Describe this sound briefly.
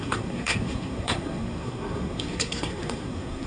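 Plastic bottle of citric acid being opened and handled.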